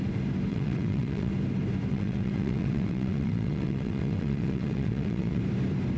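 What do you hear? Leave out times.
Cabin noise inside a Boeing 737-800 in flight: the steady low rumble of its CFM56-7B engines and airflow, with a constant low hum running through it.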